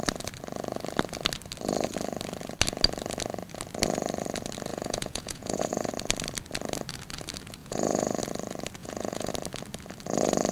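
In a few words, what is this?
cat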